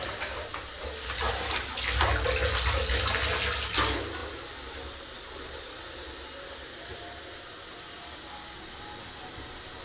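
Hands swishing and splashing water in a foamy bubble bath, a run of irregular sloshes that stops sharply about four seconds in, leaving only a faint steady hiss.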